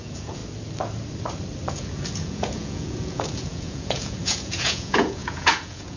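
Broom sweeping a floor: short, scratchy strokes at an uneven pace, a little more than one a second, coming closer together near the end.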